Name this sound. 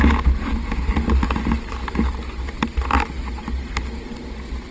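snowmobile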